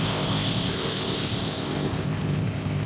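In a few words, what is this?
car engine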